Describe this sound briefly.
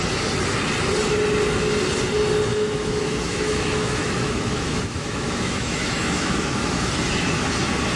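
Jet engines of an Airbus A330-243F freighter, Rolls-Royce Trent 700 turbofans, running steadily at taxi power as the aircraft taxis: an even jet rush with a faint whine over it.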